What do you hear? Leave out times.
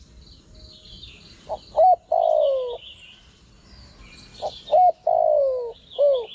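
Spotted dove cooing.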